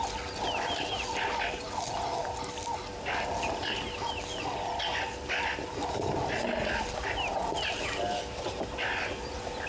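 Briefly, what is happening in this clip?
Birds calling in the bush, short high chirps repeated throughout.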